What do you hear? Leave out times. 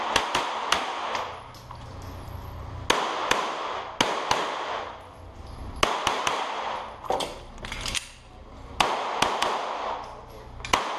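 Pistol shots fired rapidly in pairs and short strings.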